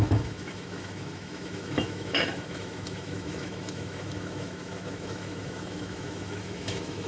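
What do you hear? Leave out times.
A wooden spoon knocking and clattering against a stainless steel pot as meat, onions and tomato paste are stirred while they fry.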